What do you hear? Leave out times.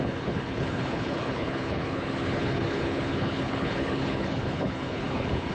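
Road noise while riding a motor scooter.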